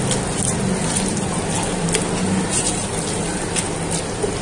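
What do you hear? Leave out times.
Chopped vegetables sizzling gently in chili and soy sauce in a metal pot on low heat, with a few light clicks as a silicone spatula stirs them.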